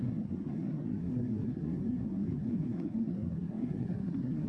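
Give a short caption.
Steady cabin noise inside an Airbus A340-600 in its climb after takeoff: a deep, even rumble of its four Rolls-Royce Trent 500 engines and the rushing air, unchanging throughout.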